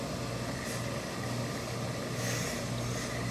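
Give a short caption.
Steady low machine hum with several short hisses of steam from a hose-fed tailor's steam iron pressing trouser lining.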